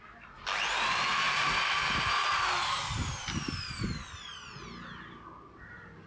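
An electric power tool's motor switching on about half a second in, running at speed for a couple of seconds, then winding down with a slowly falling whine.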